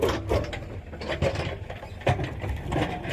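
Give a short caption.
JCB 3DX backhoe loader's diesel engine running under repeated knocking and clattering of rocks as its bucket works through a pile of broken stone.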